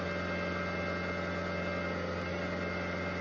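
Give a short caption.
John Deere 333G tracked skid steer's diesel engine running steadily at working throttle while it drives a Fecon Stumpex screw-type stump grinder into a stump, with steady high-pitched tones over the engine.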